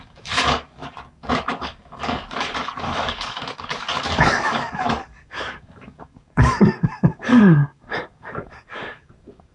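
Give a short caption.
A toddler's breathy panting and huffing in short bursts.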